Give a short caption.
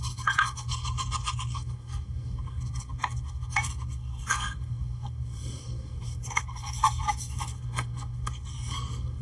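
Water brush and crayon rubbing into the corners of a paper-lined wooden box: faint, scratchy brushing strokes.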